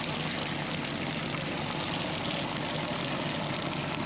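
An engine idling steadily, with an even rushing noise over it.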